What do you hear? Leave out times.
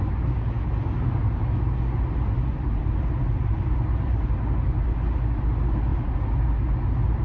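Steady low rumble of tyres and engine heard from inside a car cruising on a concrete freeway.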